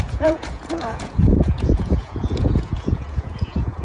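Hoofbeats of a ridden horse trotting on an arena surface, a steady rhythm of hoof strikes.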